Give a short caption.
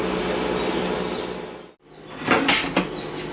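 Metal clinks and clatter of steel on a steel welding-table top.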